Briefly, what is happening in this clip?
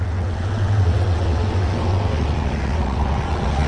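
Steady low rumble of highway traffic at the roadside, growing somewhat louder.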